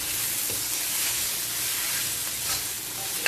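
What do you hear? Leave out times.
Leftover vegetable stew with tempeh, tofu and chicken sizzling in oil in a stainless steel wok.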